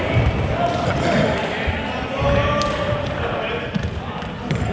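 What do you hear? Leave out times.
Indoor soccer game on a hardwood court: the ball being kicked and bouncing off the wooden floor again and again, with players' running feet and their shouts and calls, all echoing in a large hall.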